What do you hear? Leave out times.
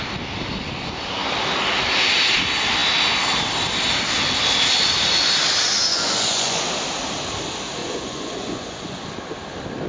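Jet airliner on final approach passing low overhead.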